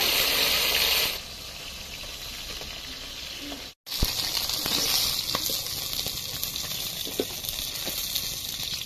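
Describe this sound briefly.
Fish sizzling as it fries in hot oil in a pan.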